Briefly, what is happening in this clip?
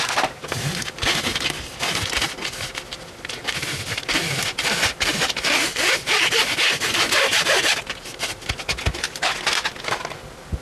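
A plastic bag rubbed back and forth as a squeegee over a silicone heater pad, pressing it onto its self-adhesive backing on an aluminium build plate, along with the liner being peeled off the adhesive.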